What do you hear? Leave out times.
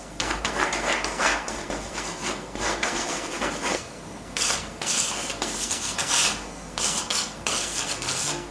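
Irregular scraping and rubbing strokes of a painting tool working paint on a surface, some short and sharp, some drawn out.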